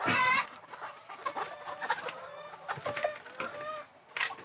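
Flock of laying hens clucking, with one louder squawk at the very start and scattered short calls after it.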